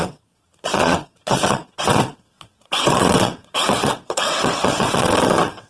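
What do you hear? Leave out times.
Handheld power drill driving a screw into a wooden board, in a string of short trigger bursts.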